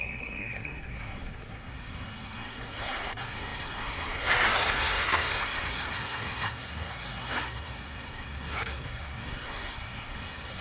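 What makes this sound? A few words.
cricket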